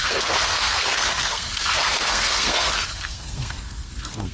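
Hands sloshing and splashing through shallow muddy water and mud while groping for fish by hand, busiest for about the first three seconds, then quieter.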